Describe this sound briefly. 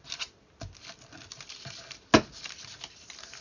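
Paper and parchment paper rustling and crinkling as an envelope flap is rubbed down with a glue stick.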